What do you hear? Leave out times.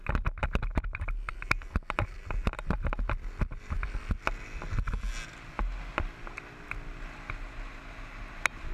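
Dirt bike engine running under way, heard through heavy wind buffeting on a helmet-mounted microphone, the engine note rising and falling with the throttle.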